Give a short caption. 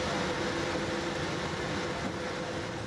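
Steady drone of a lake freighter's machinery with a constant hum and a few light clicks.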